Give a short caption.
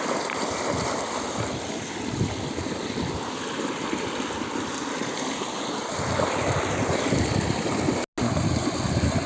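Steady rushing of water flowing in an irrigation channel.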